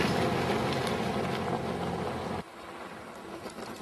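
Motor vehicle engine running steadily and slowly fading, cut off abruptly about two and a half seconds in, leaving near silence.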